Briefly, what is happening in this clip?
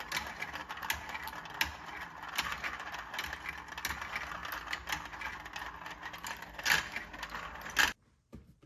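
Plastic marbles rolling, rattling and clicking through a plastic toy marble run (VTech Marble Rush), heard in a string of short clips with abrupt cuts.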